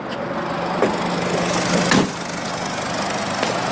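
Rear liftgate of a 2014 Mazda CX-5 being shut, a single sharp thump about halfway through, over a low steady hum.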